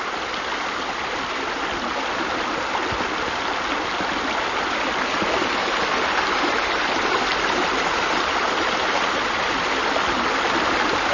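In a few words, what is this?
running water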